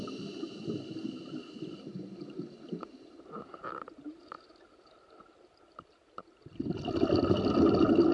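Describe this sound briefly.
Scuba diver's breathing heard underwater through a regulator.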